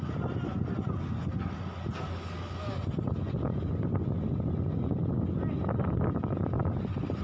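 Ferry's engines running with a steady low rumble, heard from the open deck.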